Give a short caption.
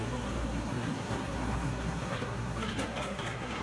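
Caterpillar 312C hydraulic excavator's diesel engine running steadily under load, with a steady whine over its hum. Scattered knocks and cracks come as the bucket works through dirt and tree roots.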